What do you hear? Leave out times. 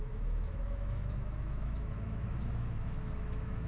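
2004 MAN 12.223 SLF city bus's 6.9-litre turbo diesel engine, heard from the driver's cab, pulling the bus away and accelerating.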